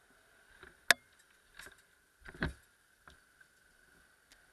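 Footsteps and knocks as a worker climbs out of a van with a metal checker-plate floor: a few light knocks, one sharp click about a second in and a heavier thump a little past halfway, over a faint steady high tone.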